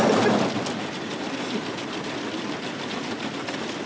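Automatic car wash working over the car, heard from inside the cabin: cloth brushes scrubbing across the wet window glass with water spraying. It is loudest for the first moment, then settles to a lower steady rumble.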